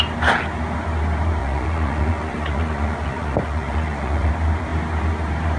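Wooden rolling pin working a stuffed aloo paratha on a wooden board: faint rubbing and one sharp knock of the pin about three seconds in, over a steady low hum.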